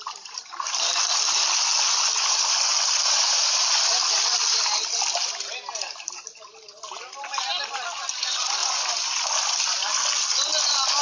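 Piranhas thrashing at the surface as they tear at a bull's head held in river water: a loud, sustained churning splash that starts about half a second in, stops for about a second near the middle, when the head is lifted out of the water, then starts again.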